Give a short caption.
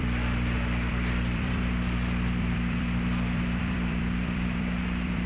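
Steady hiss and low electrical hum of an open air-to-ground radio voice channel, with nobody transmitting. The golf swing itself is not heard.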